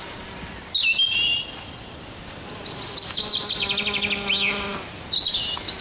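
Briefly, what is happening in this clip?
Woodland birdsong: several small birds singing high, fast trills and chirped phrases, one after another.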